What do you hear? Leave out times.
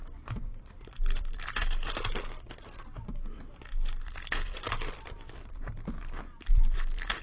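Foil trading-card pack wrappers being torn open and crinkled by hand, in irregular bursts of rustling and tearing.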